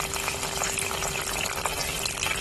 La Rochelle, France - Its raining
A constant rain is falling on La Rochelle this morning. Water is flowing out inside a gutter.